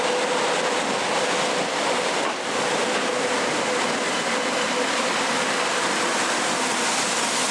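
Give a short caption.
A TGV Duplex high-speed trainset rolls slowly past at a platform on arrival: a steady rush of rolling and running noise with a faint held hum.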